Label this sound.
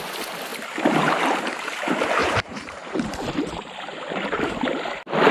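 river water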